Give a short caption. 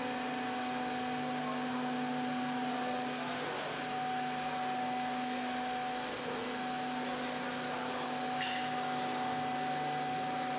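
Multi-spindle CNC mortising machine (Zhan Fei MSK3725X2) running, its router spindles whining steadily as it machines mortises in wooden rails.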